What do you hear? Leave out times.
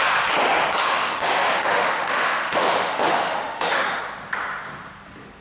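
Table tennis rallies: the ball clicking off rackets and bouncing on the table in quick alternation. There are three runs of hits with short quiet pauses between points.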